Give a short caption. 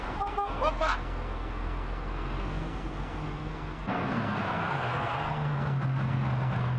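Cars driving past on a city street, engines running.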